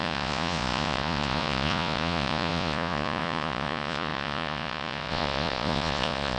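Steady rushing of wind buffeting the microphone, with a couple of light knocks near the end.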